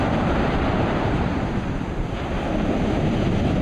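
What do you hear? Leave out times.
Ocean surf breaking and washing up a sandy beach in a steady rush, with wind buffeting the microphone in a low, uneven rumble.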